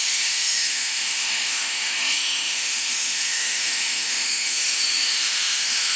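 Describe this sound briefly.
Benchtop table saw cutting 3/4 inch plywood: a loud, steady whine and rasp of the blade through the wood, its pitch dipping and recovering under load.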